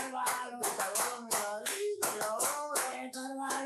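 Hand clapping in a steady rhythm, about three claps a second, under voices singing a drawn-out football chant.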